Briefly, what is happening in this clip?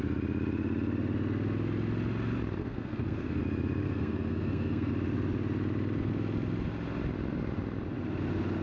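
Triumph Scrambler 1200 XC's 1200 cc parallel-twin engine running on the move, its revs climbing and dropping several times as the bike accelerates, shifts and eases off, over a steady haze of wind and road noise.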